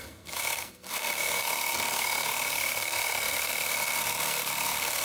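Industrial sewing machine stitching a seam in a fabric racket bag. It gives a brief burst about half a second in, then runs steadily at speed for about four and a half seconds with a high whine.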